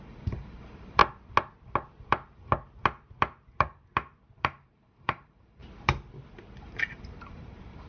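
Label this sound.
food preparation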